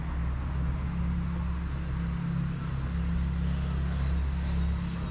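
Motor vehicle engine running close by, a steady low hum over street noise.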